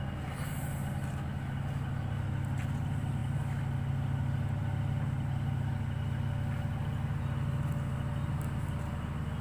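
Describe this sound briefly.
A ship's engine running with a steady low drone.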